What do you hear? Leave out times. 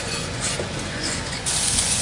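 A knife scraping sliced okra across a plastic cutting board into a hot pot, with a few light scrapes and clicks.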